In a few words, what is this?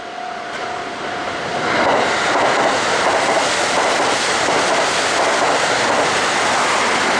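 train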